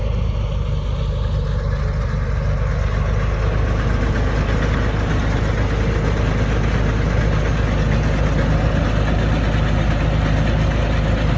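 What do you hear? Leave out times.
Ford farm tractor's diesel engine running steadily under load while driving a small round baler that picks up straw.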